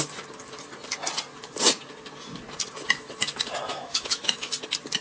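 Eating noises at a table: two short slurps of noodles, about a second apart, amid soft chewing and small chopstick clicks.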